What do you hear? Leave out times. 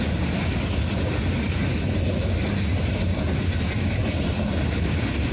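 Freight train's hopper cars rolling past at speed, a steady loud rumble of steel wheels on the rails.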